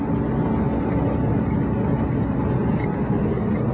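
Air-cooled flat-four engine of a split-window VW Beetle running steadily while driving, heard from inside the car along with steady road and wind noise.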